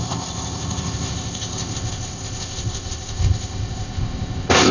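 Black pepper being shaken from a metal shaker over a steel bowl of beef, a faint rapid scratchy patter, then one sharp knock near the end.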